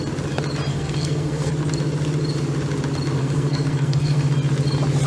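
A steady low hum throughout, with soft scuffling and rustling from two dogs wrestling and mouthing each other on a fabric blanket, picking up near the end.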